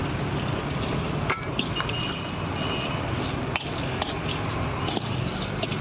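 Chickpeas and corn kernels being stirred through hot sand in a wide metal pan with a flat metal scraper: a continuous gritty scraping, with a few sharp clinks of the blade against the pan.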